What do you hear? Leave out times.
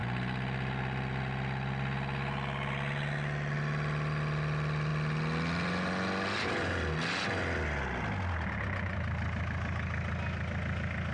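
Nissan TD27 four-cylinder diesel engine idling steadily.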